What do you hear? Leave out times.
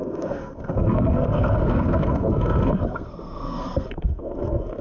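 Water sloshing and gurgling against a camera held at a boat's waterline, with many small splashes and clicks.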